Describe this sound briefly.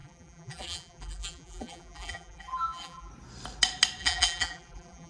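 Shardai ingredients being ground by hand with a mortar and pestle. Scattered knocks and clinks come first.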